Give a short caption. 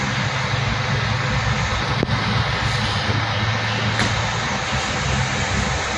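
A coach's diesel engine running as the bus approaches slowly, a steady low drone under outdoor noise.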